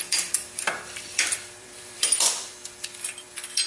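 Pliers clinking and scraping on the front hub's axle nut, with several sharp metal clinks at uneven intervals, as the cotter pin and the nut's lock cover are worked off.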